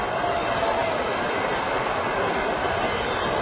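Stadium crowd noise at a football game: a steady, even wash of many voices just after a touchdown.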